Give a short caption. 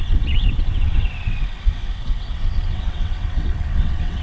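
Wind buffeting the microphone.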